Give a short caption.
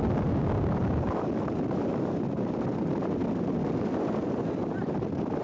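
Wind buffeting the camcorder microphone over the rumble of a steel roller coaster train running along its track.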